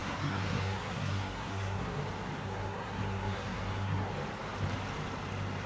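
Sailing yacht under way through choppy water: a steady rush of water and wind along the hull, over a low rumble that swells and fades about once a second.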